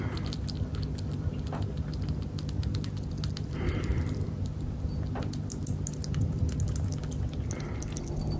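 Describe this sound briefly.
Siberian chipmunk chewing jelly food for small animals with its mouth open.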